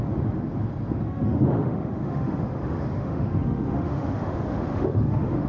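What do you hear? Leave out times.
Sawmill log singulator and its log-handling machinery running: a steady low mechanical din with a few knocks and clatters scattered through it.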